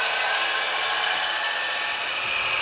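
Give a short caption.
ESU H0 class 216 model diesel locomotive running with a train: motor and gear whine and wheels rolling on the track, mixed with the sound decoder's diesel engine sound from its small speaker, several tones gliding up and down in pitch.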